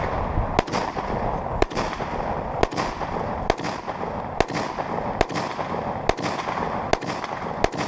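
Rifle fired in single shots, about a dozen bangs, mostly roughly a second apart and coming quicker near the end, each trailed by a short echo.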